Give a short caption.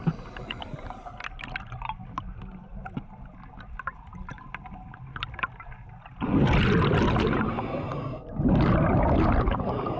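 Scuba regulator breathing underwater.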